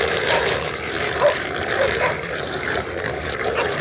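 Bail dogs barking and yelping at a mob of feral hogs, with short cries breaking through a constant scuffle of animals running through dry leaf litter.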